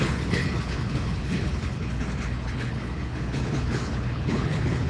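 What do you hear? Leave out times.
Freight train of flatcars rolling past at steady speed: a continuous low rumble of steel wheels on rail, with frequent clicks and clanks as the wheels cross rail joints.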